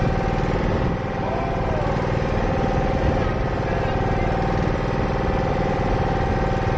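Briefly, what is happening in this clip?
Boat's motor running steadily at cruising speed, with water splashing along the wooden hull.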